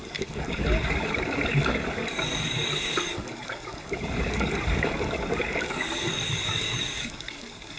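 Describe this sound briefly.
Scuba regulator breathing heard underwater.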